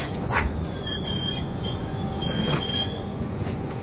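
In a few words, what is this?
metro train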